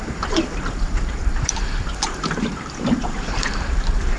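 Low wind rumble on the microphone over a small boat on the water, with a few short light clicks and soft knocks as the side-cast reel is handled.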